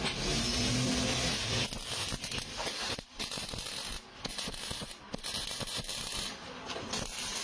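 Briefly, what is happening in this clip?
Auto body repair workshop sounds: assorted knocks.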